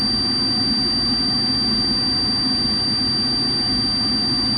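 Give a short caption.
Furnace draft inducer blower running steadily, with a multimeter's high continuity tone held steady on top: the tone shows that the inducer's vacuum is still holding the pressure switch closed.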